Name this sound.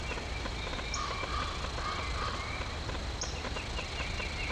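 crow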